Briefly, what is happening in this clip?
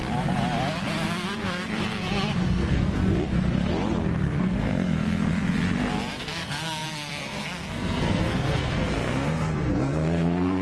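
Motocross dirt bike engines revving hard and easing off as the bikes ride a dirt track, their pitch rising and falling over and over through the gear changes.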